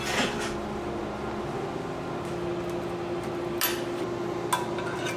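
Steady low shop hum with a held tone once the belt grinder has stopped. About three and a half seconds in come two sharp metal clicks a second apart as locking pliers are clamped onto a steel knife blank.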